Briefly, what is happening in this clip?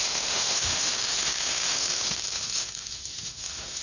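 Dry grass and pine needles rustling and crackling as a hand and the camera push through low vegetation around a mushroom.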